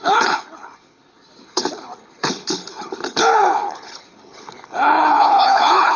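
Sharp clacks of weapons striking round wooden shields in a sword-and-shield sparring bout, about six irregularly spaced blows, the loudest near the end.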